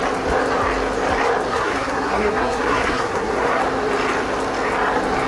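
Pan of coconut milk and pasta boiling on the stove, bubbling irregularly over a steady low hum.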